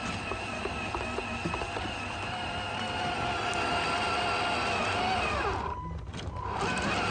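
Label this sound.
RC truck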